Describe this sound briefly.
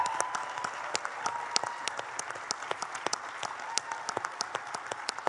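Audience applauding.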